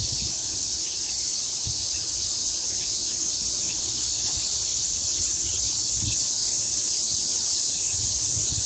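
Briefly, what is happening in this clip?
Steady, high-pitched insect chorus, unbroken throughout.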